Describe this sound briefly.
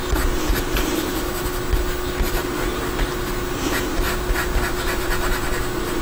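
Coloured pencil scratching on paper in short, quick shading strokes, with a faint steady hum underneath.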